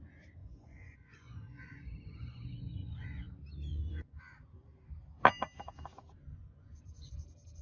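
Crows cawing in the background, with thin chirps of other birds. About five seconds in comes a sharp metallic clink with a brief ring. Near the end a felt-tip marker scratches on the steel ring.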